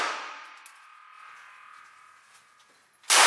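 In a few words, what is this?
pistol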